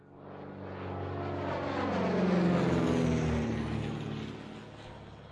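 Propeller airplane flying past: its engine sound swells, peaks about halfway through with its pitch dropping, then fades away.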